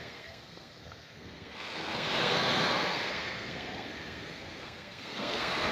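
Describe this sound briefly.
Small waves breaking and washing up a sandy beach.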